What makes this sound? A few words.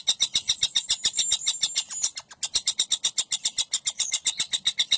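kingfisher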